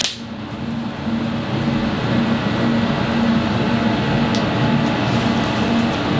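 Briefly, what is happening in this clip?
Hand-stretched biangbiang noodle dough being pulled and slapped against a work counter, giving sharp slaps in irregular bursts. This is the slapping from which the noodle's name is said to come.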